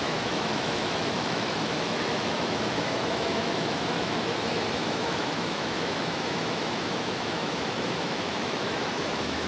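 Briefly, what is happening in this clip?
Steady rushing noise of São Paulo Metro trains running through an underground station, echoing off the platform hall.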